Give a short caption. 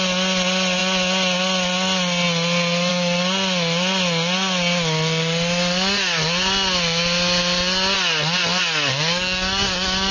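Stihl MS 382 two-stroke chainsaw running at full throttle, ripping lengthwise along a log. Its pitch holds steady, dipping briefly and recovering several times as the chain takes load in the wood.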